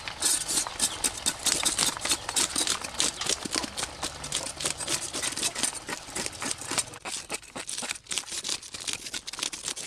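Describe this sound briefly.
Knife blades scraping the scales off large whole fish on a wooden chopping block: a fast, raspy run of scratching clicks.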